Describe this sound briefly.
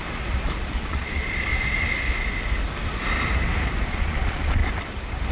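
Water lapping against the hull of a small inflatable boat, with a low wind rumble on the microphone.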